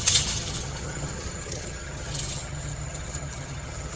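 Open safari jeep's engine running as it drives, a steady low rumble. Two brief bursts of hiss come through, one just after the start and another a couple of seconds later.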